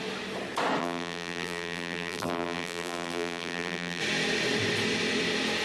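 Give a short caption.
Three sharp knocks on something hard.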